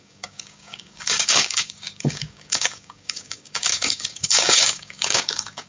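Waxed-paper trading-card pack wrappers crinkling and tearing as packs are opened, in a string of short rustles and rips that start about one and a half seconds in.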